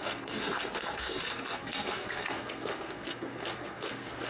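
Close-miked chewing of a mouthful of food, with many quick, irregular wet mouth clicks and lip smacks.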